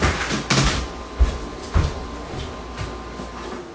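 A countertop ice machine that is running with a steady hum and thin whine while struggling. There are several knocks and clunks as it is handled, and the hum and whine cut off near the end as it is switched off.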